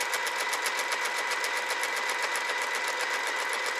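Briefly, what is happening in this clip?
Electric household sewing machine running continuously while it stitches a one-step automatic buttonhole through its buttonhole foot: a steady motor whine over rapid needle strokes.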